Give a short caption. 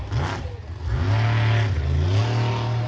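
Monster truck engine revving hard.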